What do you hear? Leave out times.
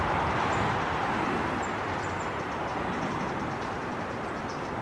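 Pine wood pellets burning strongly in a Solo Stove Campfire.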